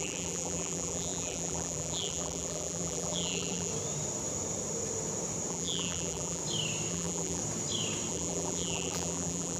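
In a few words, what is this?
songbird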